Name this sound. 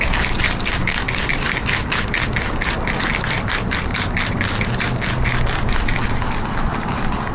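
rabbit chewing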